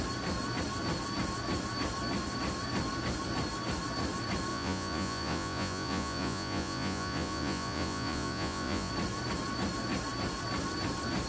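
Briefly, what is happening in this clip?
Treadmill running at about 8.5 mph.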